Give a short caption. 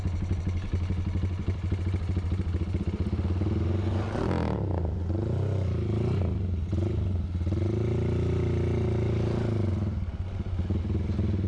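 Honda Tiger's single-cylinder engine, running a PWK 35 carburettor, pulling under way.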